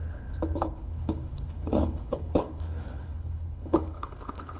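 Light scattered clicks and taps of a throttle body being handled and fitted onto an aluminium intake manifold, over a steady low hum. A sudden loud rush of noise starts at the very end.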